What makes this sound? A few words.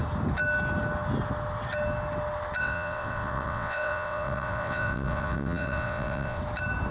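crossing bell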